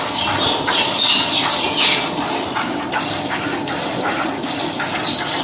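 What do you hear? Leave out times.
Cow being milked by hand: jets of milk squirting into a plastic bucket in quick, repeated hissing strokes.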